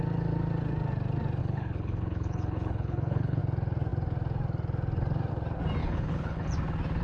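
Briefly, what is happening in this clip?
Small motorcycle engine running steadily close by.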